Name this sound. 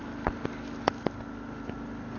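boat engine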